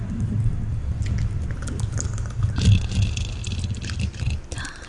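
Close-miked ASMR mouth sounds: soft, wet mouth clicks over a low rumble from hands moving near the microphone.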